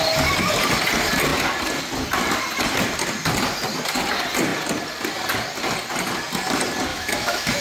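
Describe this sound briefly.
Small electric RC banger cars with ABS plastic bodies racing on a carpet track: a constant busy clatter with many sharp knocks as the cars bump each other and the track barriers.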